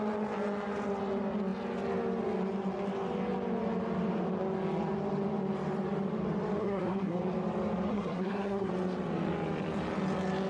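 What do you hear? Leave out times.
A pack of Thunder Car stock cars racing on a dirt oval, their engines running hard together in one steady, loud din, with pitches slowly rising and falling as the cars speed up and back off through the turns.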